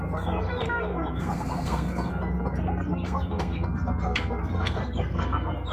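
A backyard flock of chickens and Muscovy ducks: chickens clucking, with many short calls overlapping, over a steady low hum.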